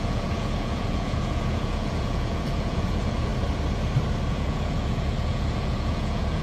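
Parked fire trucks' diesel engines idling, a steady low rumble with no let-up.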